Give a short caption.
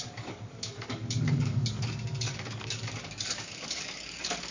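Mountain bike's Shimano SLX 12-speed drivetrain turned by hand: chain running over the cassette and chainring, with many irregular sharp clicks.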